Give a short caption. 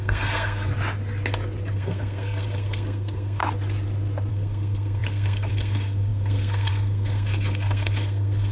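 Silicone spatula stirring flour and water into a wet dough in a plastic bowl: soft, irregular scraping and sticky mixing sounds with occasional light clicks of the spatula against the bowl. A steady low hum lies underneath.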